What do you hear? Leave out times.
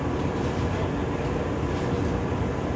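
Steady low rumble and hum of shipboard machinery and ventilation inside an aircraft carrier.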